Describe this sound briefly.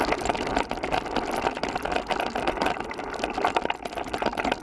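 Trek Roscoe 7 hardtail mountain bike ridden over a rough dirt trail: steady rattle and clatter of the bike and its wide tyres over dirt, stones and bumps, over a low rumble of wind.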